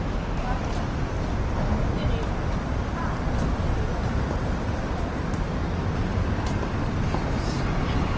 Students are playing basketball, Sony PCM D50